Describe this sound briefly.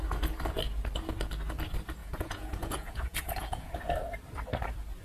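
Close-miked chewing of a mouthful of food, with many small wet mouth clicks and crackles.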